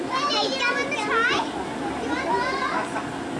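Young children's high voices shouting and chattering as they play, loudest in a burst of squeals from about half a second to one and a half seconds in, with more calls after.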